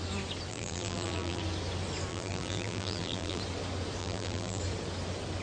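Insects buzzing, with a few faint bird chirps and a low steady hum beneath.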